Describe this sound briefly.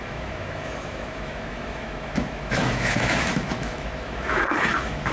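Paper tea bag rustling and light clicks and taps of a tea scoop as dry loose pu'erh tea leaves are scooped out.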